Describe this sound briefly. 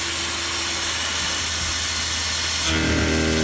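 Tormach PCNC 770 CNC mill running its cycle.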